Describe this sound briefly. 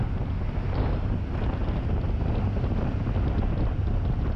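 Wind buffeting the GoPro's microphone on a motorcycle riding at around 70–80 km/h, a steady rumbling rush, with the bike's engine droning low underneath.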